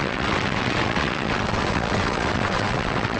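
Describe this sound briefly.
Small multirotor drone's electric motors and propellers whirring steadily as it flies, heard from its own onboard camera, with a low hum and some wind on the microphone.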